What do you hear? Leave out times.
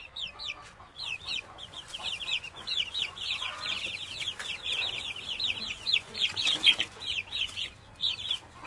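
Chicks peeping rapidly and shrilly, with a hen nearby.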